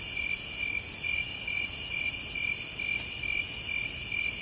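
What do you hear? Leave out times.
Night insects chirping steadily.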